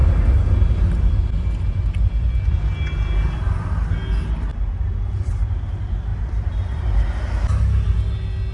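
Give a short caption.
Low, steady rumble of road vehicles and engines around a truck cab.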